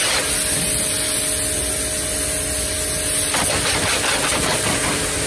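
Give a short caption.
Yamasu mini pressure washer's motor and pump switching on and running with a steady hum, under a loud hiss of water spray that pulses rapidly in stretches.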